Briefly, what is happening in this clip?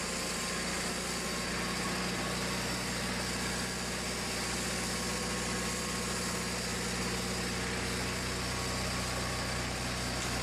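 John Deere garden tractor's engine running steadily and loud, heard from the driver's seat as the tractor backs out.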